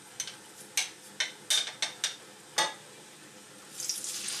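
A run of about eight sharp taps and clicks, then a chopped-beef patty laid in hot oil in a frying pan starts to sizzle about four seconds in.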